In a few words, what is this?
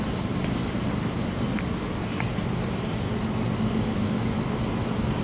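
insects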